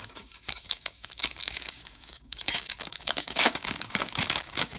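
A 2021 Topps Heritage baseball card pack's crimped wrapper crinkling and tearing as it is ripped open by hand. The crackling is loudest in the second half.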